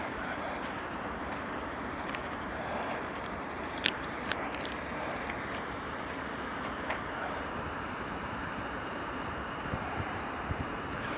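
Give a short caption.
Steady rushing outdoor noise, with a few faint clicks.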